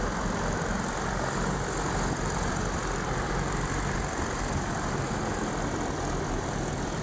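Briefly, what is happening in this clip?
Zetor 7011 tractor's four-cylinder diesel engine running steadily while it drives a 2 m grass mower through tall grass, slowly growing fainter as the tractor moves away.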